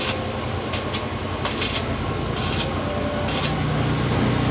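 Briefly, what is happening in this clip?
Electric arc welding on a pickup's sheet-steel body panel.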